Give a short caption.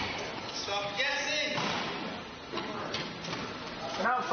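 Squash rallies: repeated sharp hits as the ball is struck by racquets and rebounds off the walls of a glass-backed court.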